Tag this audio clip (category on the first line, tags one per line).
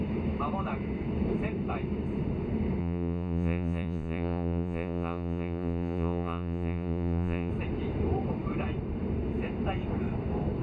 Soundscapes > Other
announcements
Hayabusa
japan
sendai
shinkansen
train